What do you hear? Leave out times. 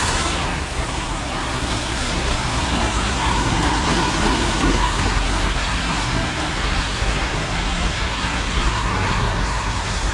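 City traffic on a rain-soaked road: cars and city buses pass, and their tyres hiss on the wet asphalt over a steady low engine rumble.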